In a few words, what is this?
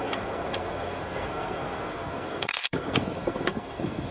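ambient noise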